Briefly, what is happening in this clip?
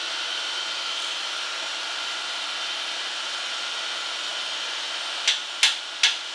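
A small hammer taps a bench stone down onto a surface grinder's magnetic chuck, seating it against its shims and back stops.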